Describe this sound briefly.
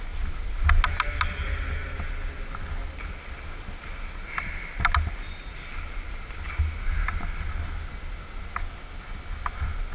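Climbing noise heard through a helmet-mounted camera: scattered knocks and scrapes of hands and shoes on the wall's holds, over a low rumble of rubbing against the camera.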